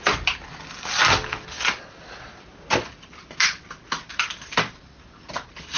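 Plastic and card packaging crinkling and crackling as a squishy toy is unwrapped by hand, in scattered short crackles and taps. The loudest crackles come about a second in and again after about three and a half seconds.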